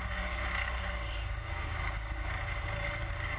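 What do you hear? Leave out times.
31 hp Mud Buddy Hyperdrive mud motor running steadily, driving a jon boat along at cruising speed.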